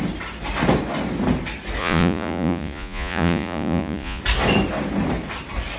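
A man doing sit-ups on an exercise mat: rhythmic hard breathing and clothing rustle, coming in short pairs of rushing sounds about every second and a quarter, one pair per sit-up.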